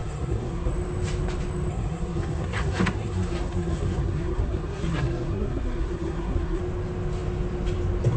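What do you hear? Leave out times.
Steady machine hum and low rumble of an industrial laundry room, with one constant mid-pitched tone, broken by a few clicks and knocks.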